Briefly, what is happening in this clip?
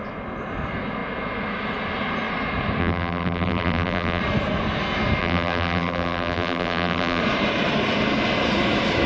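Airbus A321neo jet airliner on final approach, its Pratt & Whitney PW1100G geared turbofans running at low approach power. The sound is a steady roar with a high whine, growing louder as the plane draws near.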